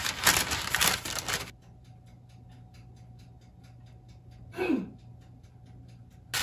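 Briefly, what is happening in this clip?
Baking parchment paper rustling and crinkling as it is lifted, folded and handled in a metal baking tray.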